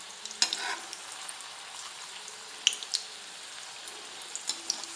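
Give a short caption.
Bread gulab jamun balls frying in a little refined oil in a kadhai: a steady sizzle. Scattered sharp clicks and scrapes come from a perforated metal skimmer as it stirs and turns the balls against the pan.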